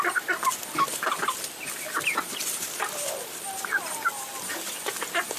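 A flock of young partridge Chantecler chickens peeping and clucking as they forage, with many short chirps in quick, scattered succession. A couple of longer falling calls come about halfway through.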